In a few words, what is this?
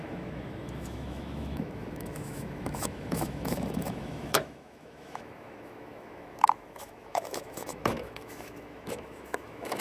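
plastic containers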